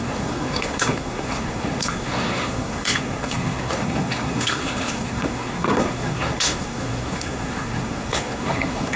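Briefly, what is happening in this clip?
Close-up chewing and biting of fried chicken wings, with sharp wet mouth smacks and clicks at irregular moments.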